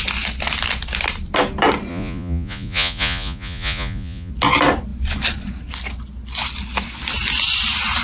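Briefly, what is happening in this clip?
Small plastic zip bags of resin diamond-painting drills crinkling and rustling as they are handled, in many quick crackles.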